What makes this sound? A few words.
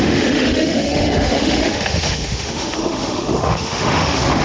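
snowboard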